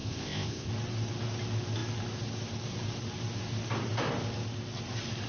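Diced vegetables and ham sizzling in a large aluminium pot while a metal spatula stirs and scrapes through them, with one sharper scrape about three and a half seconds in. A steady low hum runs underneath.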